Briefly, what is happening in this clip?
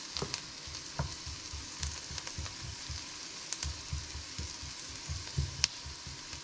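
Diced onion and vegetables sizzling quietly in a frying pan under a run of light clicks and taps.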